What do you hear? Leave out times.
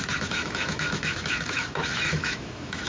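Metal palette knife stirring and scraping thick paint around a plastic cup.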